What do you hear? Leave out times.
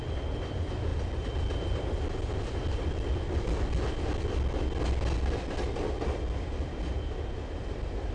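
Freight train cars rolling across a steel bridge: a steady, loud low rumble with wheels clacking over rail joints, and thin high wheel squeals that come and go several times.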